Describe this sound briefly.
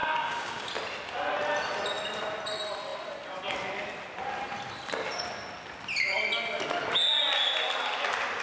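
Dodgeball players shouting and calling out to each other over one another, with dodgeballs thumping and bouncing on the wooden court floor at intervals. The sound echoes in a large sports hall.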